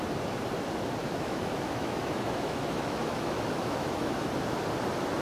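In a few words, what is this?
rushing noise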